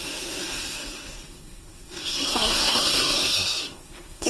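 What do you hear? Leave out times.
A man breathing slowly and deliberately through one nostril at a time, the air hissing in and out of his nose, in Anulom Vilom alternate-nostril breathing.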